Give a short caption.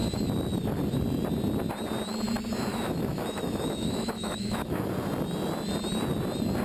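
Motor and propeller noise of a small radio-controlled aircraft, recorded by its own onboard camera: a steady hum with a thin high whine that wavers in pitch, over wind buffeting the microphone.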